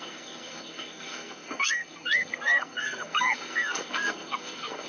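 Young puppies whimpering and crying, a quick run of short high-pitched whines that starts about two seconds in, crying for their absent mother.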